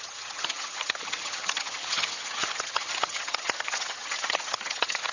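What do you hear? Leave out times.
Heavy rain falling steadily, a dense, even hiss of drops.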